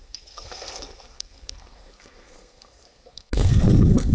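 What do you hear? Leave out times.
Sea kayak paddling: double paddle blades dipping and splashing, with water trickling off the blades and along the hull, fading to quiet as the kayak moves off.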